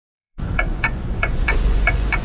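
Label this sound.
ticking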